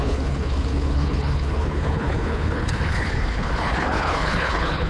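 Steady low rumble of wind on a motorcycle camera's microphone, with a faint engine-like hum beneath that grows slightly near the end.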